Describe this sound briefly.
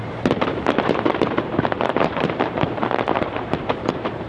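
Professional fireworks display.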